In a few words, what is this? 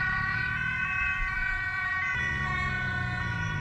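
siren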